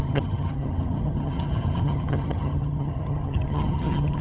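Low, steady rumble of wind buffeting the microphone, with a faint steady hum underneath and a few light clicks.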